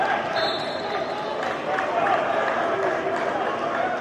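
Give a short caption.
Many overlapping shouting voices of football players and coaches during drills, echoing in a large indoor practice hall, with scattered sharp thuds and claps.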